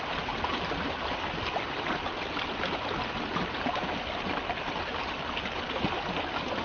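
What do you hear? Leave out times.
A small brook flowing: a steady, even rush of water with many small splashes.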